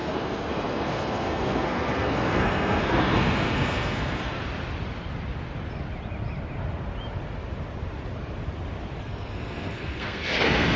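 Ocean surf washing onto the beach, swelling about two seconds in and again, louder, about ten seconds in.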